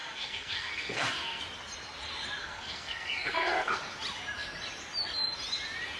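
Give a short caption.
Forest birdsong: many small birds chirping and calling throughout.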